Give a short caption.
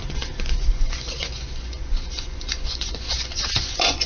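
File-folder card being folded and creased by hand against a desk.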